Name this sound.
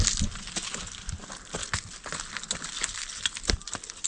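rustling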